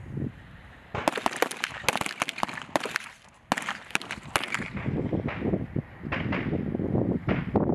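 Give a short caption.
Small-arms gunfire on a qualification range: rapid, overlapping shots from several firers along the line.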